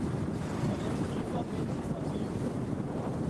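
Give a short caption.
Small motor boat's engine running steadily under way, with wind buffeting the microphone and water rushing along the hull.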